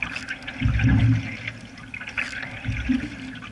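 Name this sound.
canoe paddle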